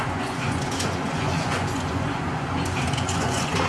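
A mesh dip net of plastic lure bodies handled at a steel pot of hot water for a leak test, over a steady low hum. There are a few light clicks, and a short soft splash near the end as the net goes into the water.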